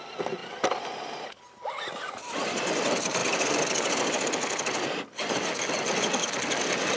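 Electric motor and gear drivetrain of a scale RC crawler truck running in a fast, even mechanical whir-rattle, loud from about two seconds in, with a short break near the middle of that stretch.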